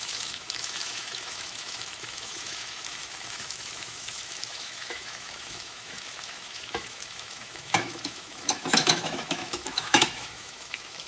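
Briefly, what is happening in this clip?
Shiitake mushrooms, red onion and tomato wedges sizzling in oil in a nonstick frying pan, a steady frying hiss.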